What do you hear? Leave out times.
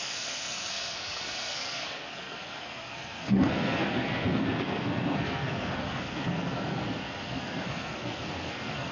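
Heavy downpour hissing steadily on tiled and sheet-metal roofs during a thunderstorm.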